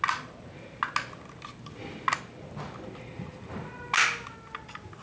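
Sharp plastic clicks and taps from a small toy cash register being handled, about five in all, the loudest about four seconds in with a brief ring after it.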